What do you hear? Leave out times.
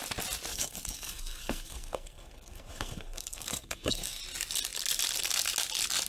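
Clear plastic shrink-wrap crinkling and tearing as it is pulled off a sealed box of trading cards, full of sharp crackles.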